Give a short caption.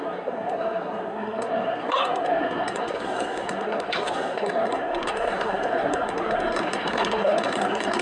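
Steady rush of air blast through a charcoal forge fire, growing slowly louder, with a few sharp crackles.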